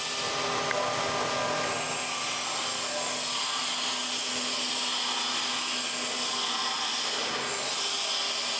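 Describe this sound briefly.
CNC router spindle running steadily while the cutter machines a cylindrical workpiece turned on the rotary axis: a steady motor whine over the noise of the cut.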